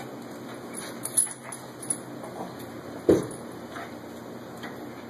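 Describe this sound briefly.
A cat and a small dog play-fighting: scattered light clicks and scuffles of paws and claws.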